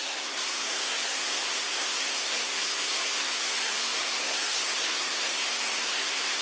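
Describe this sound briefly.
Waterfall: water pouring down a rock face and splashing, a steady, even rushing.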